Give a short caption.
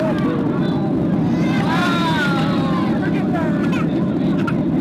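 Steady low cabin noise of a jet airliner in cruise, heard from a window seat, with indistinct passengers' voices and exclamations over it.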